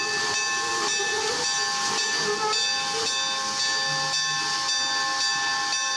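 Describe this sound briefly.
Steam locomotive letting off steam.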